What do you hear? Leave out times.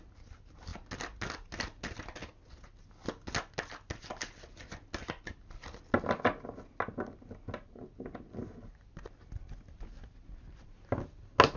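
A deck of oracle cards being shuffled by hand: a string of quick card flicks and clicks.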